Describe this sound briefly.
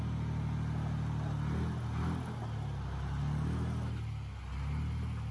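Heavy diesel earthmoving machinery running steadily.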